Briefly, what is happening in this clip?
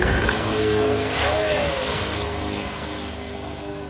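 Twin-turbo Dodge Challenger Scat Pack and a Lamborghini launching side by side down a drag strip at full throttle. The engines come in suddenly loud.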